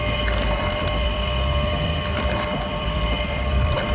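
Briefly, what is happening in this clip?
Meat grinder running as it grinds bar soap through its cutting plate: a steady mechanical hum and whine.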